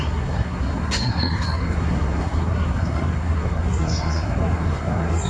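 Wild birds chirping in short, quickly falling calls that come in runs of three or four, with a brief thin whistle about half a second in. Underneath is a steady low rumble, louder than the birds.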